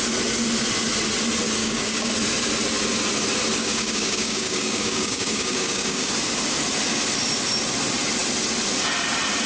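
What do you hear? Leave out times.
Standing steam locomotive 60163 Tornado, an LNER Peppercorn A1 Pacific, hissing steadily as steam escapes from its front end and from its top.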